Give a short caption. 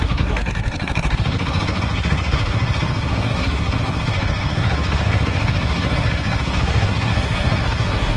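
Small Same tractor's diesel engine running as the tractor is driven off.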